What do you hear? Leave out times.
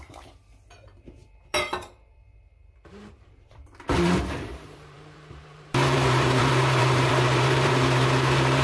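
Electric mixer grinder wet-grinding coconut chutney paste.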